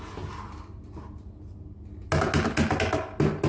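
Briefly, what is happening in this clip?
Hard plastic parts of a large toy dump truck being handled and fitted: a run of knocks, clicks and rattles, opening with a sharp knock.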